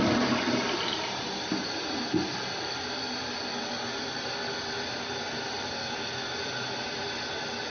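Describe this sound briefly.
One-piece toilet flushing normally.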